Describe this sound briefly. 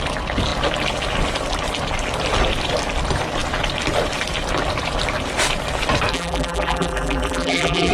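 Fish soup bubbling in an electric wok, stirred with a ladle.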